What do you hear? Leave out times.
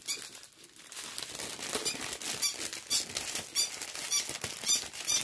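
Plastic wrapping being handled, rustling throughout.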